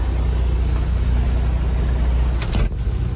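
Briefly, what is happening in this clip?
Cummins X15 inline-six diesel idling steadily.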